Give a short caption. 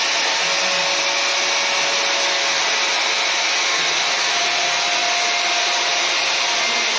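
Handheld electric power tool running steadily with an even rushing noise.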